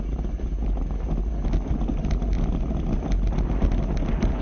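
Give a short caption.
Wind buffeting the microphone over the rumble of a bicycle riding on rough ground, with a few sharp knocks and rattles.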